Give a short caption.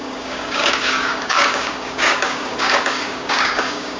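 Scissors cutting through a sheet of vinyl wrap film, with the plastic sheet crinkling as it is handled.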